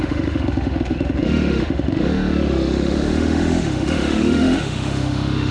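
Honda motocross bike's engine running under throttle while riding on dirt, its pitch dipping and climbing with throttle and gear changes; it revs up about four seconds in and drops off sharply just before five seconds.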